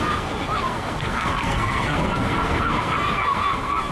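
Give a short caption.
A flock of waterbirds calling continuously in short honking notes, with the wash of waves swelling and breaking a few times.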